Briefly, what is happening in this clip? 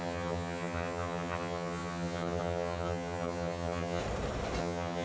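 Freight train of covered hopper cars rolling slowly past at close range: a steady rumble of steel wheels on the rails, with an occasional faint click from the wheels over the rail joints.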